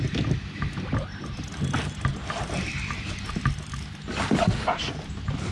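Handling noises in a small fishing boat as a hooked pike is brought alongside and netted: irregular knocks, clatters and rustles against the hull, with one loud knock about four and a half seconds in.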